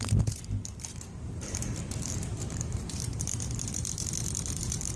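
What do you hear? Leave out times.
Cicada's rattling buzz.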